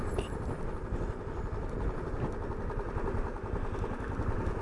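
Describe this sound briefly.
Royal Enfield single-cylinder motorcycle engine running steadily on the move, its low, rapid beat mixed with heavy wind rush over a helmet-mounted camera microphone.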